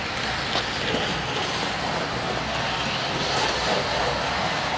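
Bachmann 00-scale motor luggage van running at full throttle on model railway track: a steady whirr of the motor and wheels on the rails with a few light clicks, a little louder around three to four seconds in.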